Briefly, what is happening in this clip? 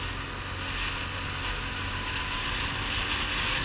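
Quad bike (ATV) engine running steadily at road speed.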